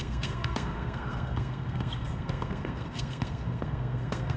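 Tennis rally on a hard court: racket strikes and ball bounces make sharp knocks, the loudest about a second in and again near the end, among many fainter knocks over a steady low hum.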